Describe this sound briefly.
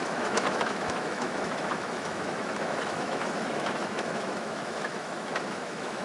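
Rain falling steadily, with many sharp single drop hits on a nearby surface.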